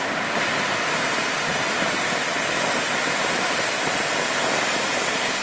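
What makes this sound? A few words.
firework fountain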